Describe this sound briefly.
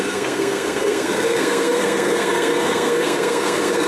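Electric stand mixer running with its wire whisk attachment, beating cream cheese, cream and powdered sugar in a steel bowl: a steady motor whine with the whisk churning.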